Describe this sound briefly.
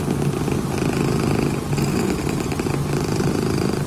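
Domestic cat purring steadily and faintly, the purr swelling and easing in a regular rhythm.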